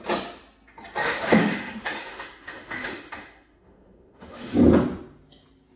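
A kitchen drawer of cookware being opened and rummaged through for a pan lid: a series of knocks and rattles, then a heavy thump about four and a half seconds in as the drawer is pushed shut.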